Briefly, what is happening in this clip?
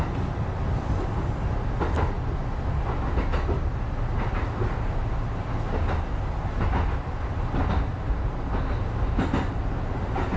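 Electric commuter train running along the track, heard from inside the cab.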